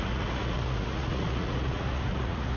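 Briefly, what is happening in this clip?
Steady road noise from a motorbike riding through city traffic: the bike's engine and the surrounding cars and buses running together in a continuous, heavy low rumble.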